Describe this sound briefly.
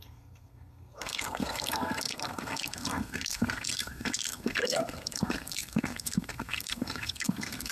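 Kitten chewing wet fish cat food from a plate.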